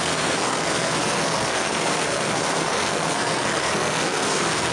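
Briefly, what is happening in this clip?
The four Merlin V12 engines of an Avro Lancaster bomber running together at a steady speed, propellers turning, while the aircraft stands on its chocks. It is a loud, even drone that does not rise or fall.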